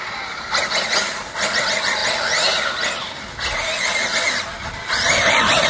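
Arrma Felony RC car's large sensored brushless motor whining under throttle, its pitch rising and falling again and again as it accelerates and slows.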